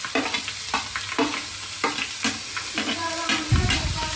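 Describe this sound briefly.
Chopped onion being scraped with a metal spoon from a plate into hot oil in a steel kadai: the oil sizzles while the spoon taps and scrapes repeatedly against the plate and pan.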